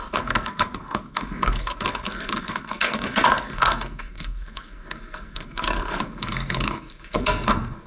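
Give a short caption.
Bare copper ground wires being twisted together at a plastic switch box: irregular small clicks and scrapes of stiff wire being handled and worked.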